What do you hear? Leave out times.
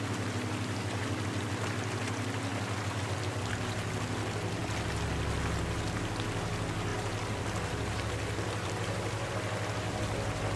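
Steady rushing sound of running water, with a low, steady hum of sustained drone tones underneath.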